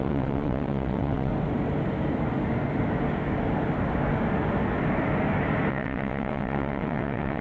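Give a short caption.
Boeing 787-8 Dreamliner on final approach.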